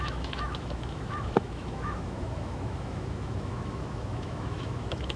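A North American beaver chewing leaves at the water's surface: soft crunching and clicks, with one sharp click about one and a half seconds in. Four short high calls come in the first two seconds over a steady low rumble.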